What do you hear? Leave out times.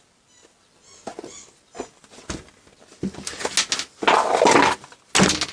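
Handling noise as multimeter test leads and their soft fabric pouch are packed away.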